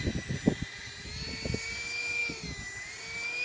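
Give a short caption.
Electric ducted-fan motor of an E-flite FJ-2 Fury RC jet whining on the ground, its pitch rising and falling with the throttle.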